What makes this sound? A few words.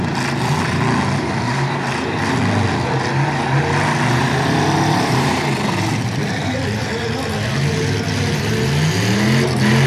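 truck engine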